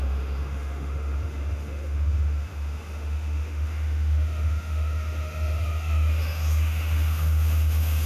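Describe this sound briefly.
A loud, steady low rumble that fluctuates in strength.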